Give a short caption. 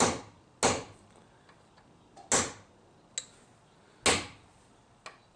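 Hammer knocking wooden trim into place on a chalkboard frame: about two dozen sharp wooden knocks, irregular and in small clusters of two to six.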